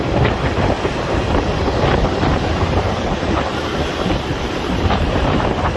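Steady road noise from a four-wheel-drive vehicle driving along a sand beach track, a low rumble of tyres and engine with a few short knocks as it goes over the ruts.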